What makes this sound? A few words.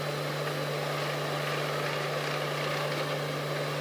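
drilling rig engine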